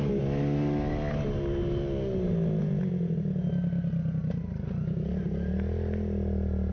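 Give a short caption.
Pit bike engine running while being ridden.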